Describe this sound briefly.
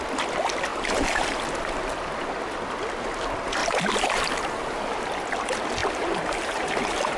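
River water flowing steadily.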